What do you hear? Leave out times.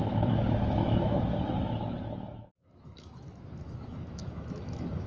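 Water churning and splashing under a steady rumble as a cast net lands on the river.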